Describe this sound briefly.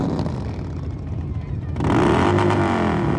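Several motorcycle engines idling at a start line and being revved up in bursts, getting louder and settling back several times.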